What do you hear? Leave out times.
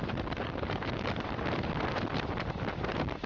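Steady rush of wind buffeting the microphone at the open window of a moving passenger train, mixed with the train's running noise on the rails.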